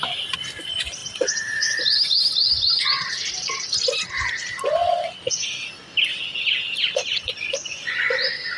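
Birds chirping and twittering faintly, with quick trilled runs of high notes.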